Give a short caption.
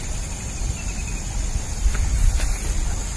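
Rural outdoor ambience.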